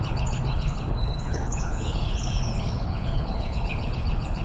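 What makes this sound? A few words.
birds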